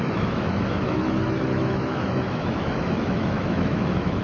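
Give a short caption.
Dense crowd of motor scooters riding past at close range: a steady, loud drone of many small engines and tyres blending together, with the pitch of single engines rising and falling now and then as they pass.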